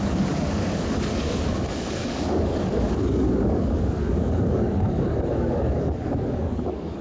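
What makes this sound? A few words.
wind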